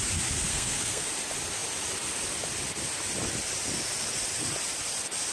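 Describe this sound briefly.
Steady rush of flowing stream water with a constant high hiss over it.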